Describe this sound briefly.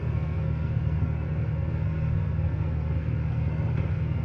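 Kobelco hydraulic excavator's diesel engine running steadily under load, with occasional knocks from the working machines.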